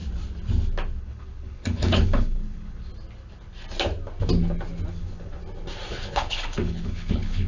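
Plastic shrink-wrap crinkling as it is torn off a sealed trading-card box, then the cardboard box being handled and its flap opened, in scattered short rustles and taps.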